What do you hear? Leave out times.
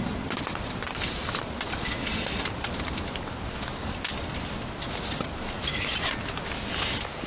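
Steady heavy rain pattering on a tarp shelter.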